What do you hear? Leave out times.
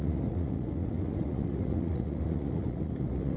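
Airbus A320 cabin noise in flight, heard from a window seat over the wing: a steady, deep rush of the jet engines and airflow.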